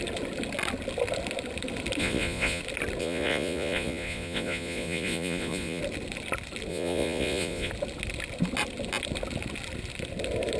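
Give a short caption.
Underwater reef ambience picked up by a submerged camera.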